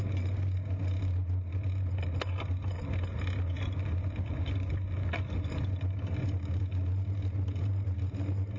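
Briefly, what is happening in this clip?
Loud, steady low rumble of wind and road vibration on a seat-post-mounted GoPro Hero 2 on a moving bicycle, with a few faint knocks from bumps in the road.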